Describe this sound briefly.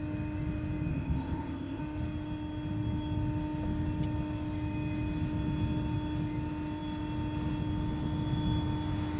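Diesel locomotive running under load as it pushes a snowplow through drifts.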